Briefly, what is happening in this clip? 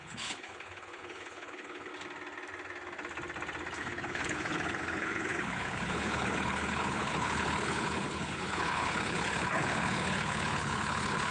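Diesel tractor engine running steadily at low speed with a trolley hitched behind.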